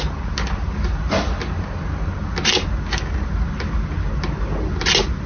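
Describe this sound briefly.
A cat making short, wet 'shack... shack' mouth smacks over and over, a sign that it feels nauseous.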